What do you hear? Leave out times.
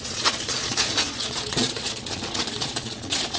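Clear plastic accessory bag crinkling in irregular crackles as it is handled and pulled open.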